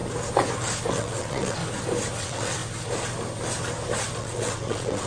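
A goat being hand milked: short squirts of milk into a pail, about two a second, over a steady low hum.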